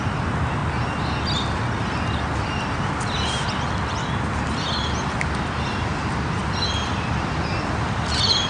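Steady outdoor background noise, mostly a low rumble, with brief faint high bird chirps scattered through it.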